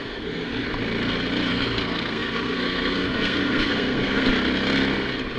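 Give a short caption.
Lifan 9 hp single-cylinder four-stroke engine of a snow bike running under load, its pitch shifting with the throttle.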